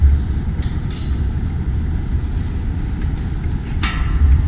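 Wind buffeting an outdoor camera microphone: a low, uneven rumble, with a brief rustle about four seconds in.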